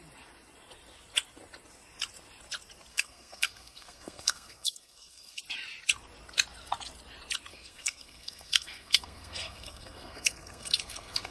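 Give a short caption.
Close-miked chewing and biting of a mouthful of curried chicken heads and rice, with many sharp, irregular crunching clicks.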